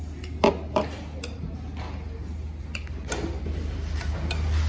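Light clicks and knocks of tableware on a tray, the two loudest about half a second in, over a low steady hum.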